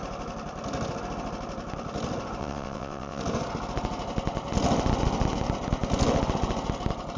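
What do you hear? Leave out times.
Small engine of a homemade single-ski snow scooter running steadily under way.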